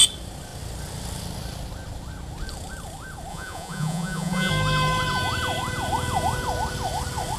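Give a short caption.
Road traffic of motorbikes and cars passing on a wet road, with engine hum and tyre noise.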